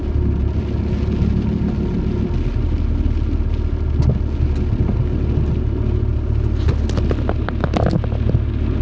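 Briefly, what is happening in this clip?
Van driving in heavy rain.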